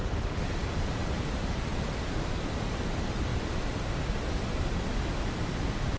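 Steady hiss of recording background noise, an even rush across the whole range with no other sound in it.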